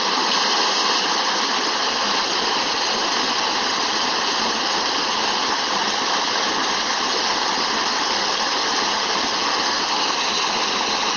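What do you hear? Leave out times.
Waterfall spilling in thin streams down a steep rock face and splashing onto boulders below: a steady rush of falling water with no low rumble.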